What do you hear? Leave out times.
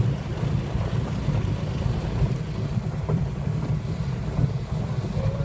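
Automatic car wash heard from inside the car's cabin: a steady low rumble of the wash machinery and water.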